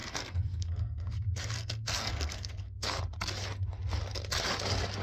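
Rustling and clattering in bursts as a pile of toy building-kit pieces is rummaged through to find the right ones.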